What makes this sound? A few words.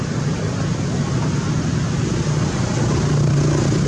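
traffic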